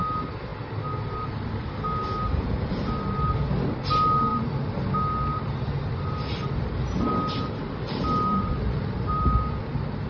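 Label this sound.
backup alarm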